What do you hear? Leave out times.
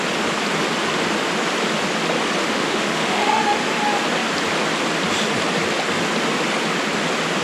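A shallow river running over rocks and stones, a steady rush of water.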